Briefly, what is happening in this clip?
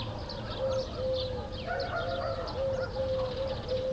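Outdoor birdsong: small birds chirping busily throughout.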